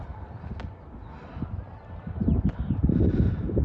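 Footsteps on pavement as someone walks with the recording phone, with wind noise on the microphone. Both grow louder about halfway in.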